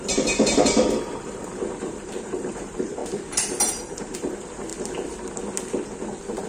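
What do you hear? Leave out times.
A slotted metal spoon clinks and scrapes against a pan of green beans being stirred on the stove, in three short clatters.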